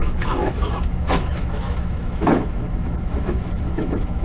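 Light handling noises of Pokémon booster packs being set down and arranged on a table mat. A few soft knocks stand out, the loudest about two and a half seconds in, over a low steady hum.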